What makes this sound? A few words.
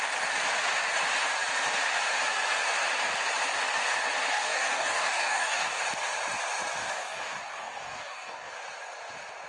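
steam train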